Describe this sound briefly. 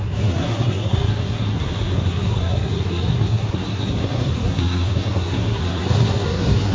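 Passenger train carriage rolling along the track, heard from an open window.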